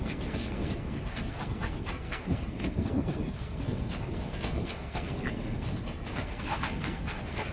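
Wind rumbling on the microphone over choppy water lapping close by, with many irregular small clicks and ticks.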